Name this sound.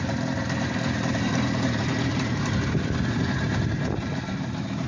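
motorcycle engine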